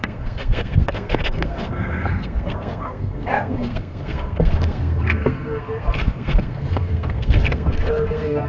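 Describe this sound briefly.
Indistinct voices in a room, too unclear to make out.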